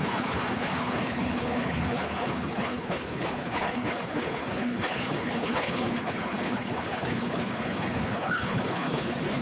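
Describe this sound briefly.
Covered hopper cars of a Norfolk Southern freight grain train rolling past close by: a steady, loud rumble of steel wheels on rail.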